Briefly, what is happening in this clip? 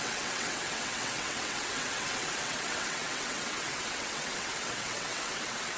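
Heavy hailstorm: hailstones and rain falling densely onto the street and pavement, a loud, steady hiss that keeps up without a break.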